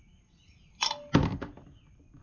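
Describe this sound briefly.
Handling noise as a cut-open Toyota oil filter is pulled apart over a plastic drain pan.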